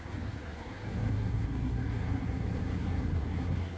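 Small engine of an open tuk-tuk running under way through city traffic, a steady low rumble with road noise that grows louder about a second in.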